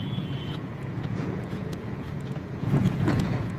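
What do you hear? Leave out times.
Road traffic heard from inside a moving car: a steady rumble of engine and tyres.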